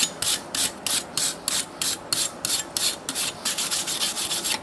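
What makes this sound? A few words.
wire brush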